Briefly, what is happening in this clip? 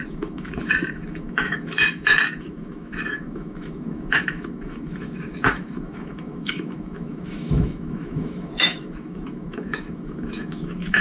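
Metal spoon and fork clinking and scraping against a ceramic plate while eating.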